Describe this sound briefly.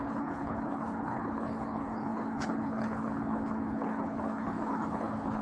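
Tower-mounted warning siren sounding one steady, unchanging low note during a siren test.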